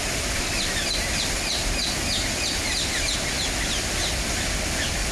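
A bird calling faintly: a run of short, high, downward-slurred notes, about three a second, starting about half a second in and dying away near the end, over a steady low background hiss.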